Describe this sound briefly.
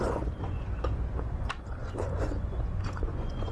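Close-miked chewing and biting as a meal of rice, curry and vegetables is eaten by hand, with many short mouth clicks over a steady low hum.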